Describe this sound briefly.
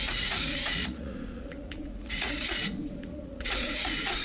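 Hexbug Spider robot toy walking under remote control: its small gear motor whirs steadily, with irregular clicking of its plastic legs and a few stretches of scraping.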